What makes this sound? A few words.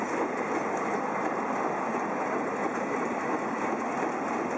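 freight train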